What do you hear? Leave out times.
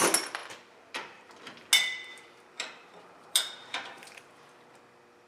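Metal tools clanking and clicking against the steel strut bracket and bolts as the lower strut-to-knuckle bolts are worked and tightened, some hits ringing briefly.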